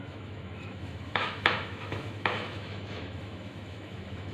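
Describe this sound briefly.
A knife cutting an onion on a chopping board.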